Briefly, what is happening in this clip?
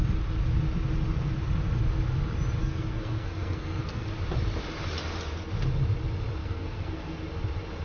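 A vehicle engine running steadily while a stuck pickup is pulled forward through soft sand.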